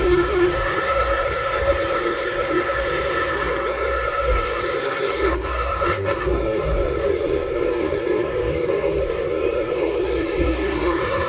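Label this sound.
steam whistle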